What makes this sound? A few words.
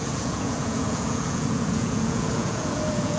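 traffic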